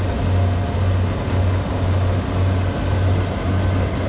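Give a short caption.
Kubota rice combine harvester's diesel engine running steadily as the tracked machine drives through flattened rice, with a low hum that pulses unevenly.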